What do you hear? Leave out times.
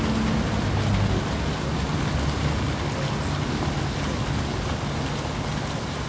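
Steady outdoor background noise: an even hiss over a low rumble that shifts in pitch now and then, with no distinct sound standing out.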